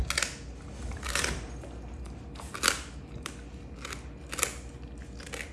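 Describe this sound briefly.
Belgian Malinois chewing on a beef rib bone: irregular sharp crunches and cracks as its teeth work the bone.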